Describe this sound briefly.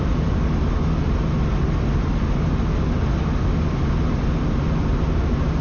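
Helicopter in flight, its engine and rotor running with a loud, steady noise that holds unchanged throughout.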